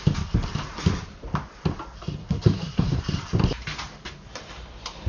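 Handling noise: irregular light knocks and bumps with rustling, several a second, as parts are worked into place by hand.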